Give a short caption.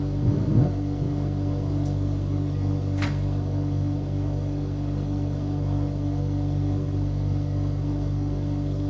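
Steady electrical hum of several low tones, with a few faint clicks and taps from small parts being handled.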